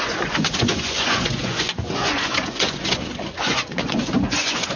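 Freshly caught vermilion rockfish slapping and thudding as they are tossed by hand from a pile on the deck into a boat's fish hold, a run of repeated wet knocks.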